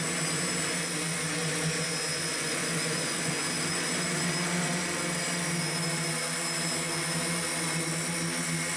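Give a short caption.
X8 multicopter's electric motors and propellers running in steady flight, heard up close from the camera on board: a constant whirring drone with several steady high whines laid over it.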